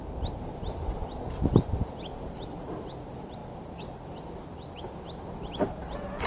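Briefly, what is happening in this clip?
Twin brushless electric motors of a 41-inch carbon-fibre RC catamaran.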